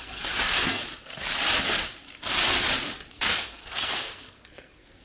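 Handling noise: about five bursts of rustling and crinkling, roughly one a second, as of packaging being moved, stopping about four seconds in.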